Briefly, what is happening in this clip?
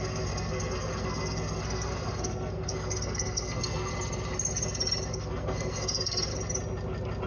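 Milling machine spindle running steadily with a large twist drill, drilling out the old bolts in a cast iron exhaust manifold flange.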